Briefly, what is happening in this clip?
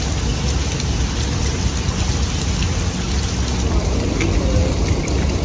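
Light rain falling: a steady hiss with faint scattered drop ticks over a low rumble.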